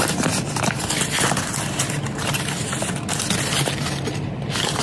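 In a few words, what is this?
paper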